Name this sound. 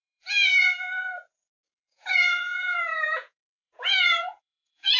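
cat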